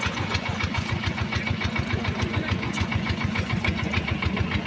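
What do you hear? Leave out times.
A small engine running steadily with a fast, even chug, cutting in suddenly.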